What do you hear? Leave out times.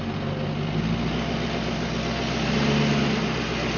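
Tow truck's engine and winch running steadily under load as it hauls a pickup truck up out of the river, the drone shifting in pitch a few times.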